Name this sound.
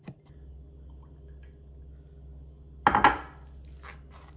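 kitchen tap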